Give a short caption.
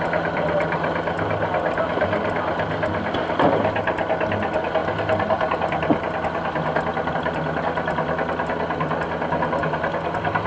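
Fishing boat's diesel engine running steadily under way.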